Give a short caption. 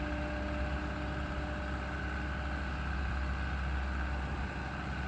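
JCB 85Z-2 midi excavator's diesel engine running steadily while its hydraulics work the boom, arm and bucket, with steady whining tones that shift as the controls are moved. A few sharp knocks now and then.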